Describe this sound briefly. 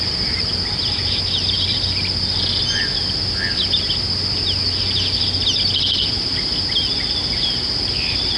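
Outdoor bush ambience.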